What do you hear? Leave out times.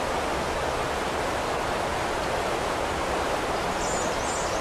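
Steady rushing of a flowing river.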